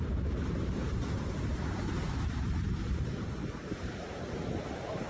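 Wind buffeting the microphone in an uneven low rumble, over the wash of surf breaking on a beach.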